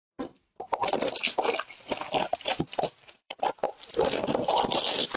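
Crinkling and tearing of plastic shrink wrap being pulled off a sealed trading-card hobby box, with hands scraping over the cardboard. The crackling starts about half a second in, pauses briefly around the middle, then carries on.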